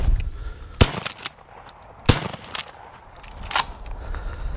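Shotgun fired, very loud and close: two shots about a second and a quarter apart, then a third, fainter sharp crack about a second and a half later.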